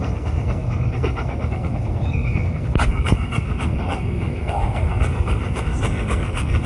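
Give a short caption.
Golden retriever panting quickly and rhythmically, mouth open and tongue out.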